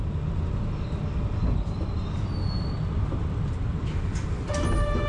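Kyoto subway train running, heard from inside the car: a steady low rumble with a few sharp clicks. About four and a half seconds in, a steady high-pitched whine sets in and holds.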